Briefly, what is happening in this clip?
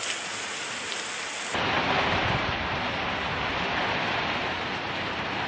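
Heavy rain pouring down, a steady hiss of falling water.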